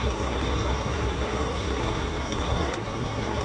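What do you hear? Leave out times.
Steady heavy-vehicle engine running, changing abruptly in level and tone a few times.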